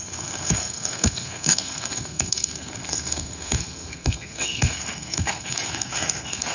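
Irregular series of sharp knocks, about one to two a second, from hand work at ground level.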